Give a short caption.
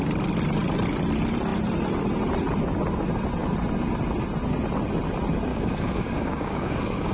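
Steady rush of wind on the microphone over a motorbike's engine running as it rides along a town road, with other traffic around.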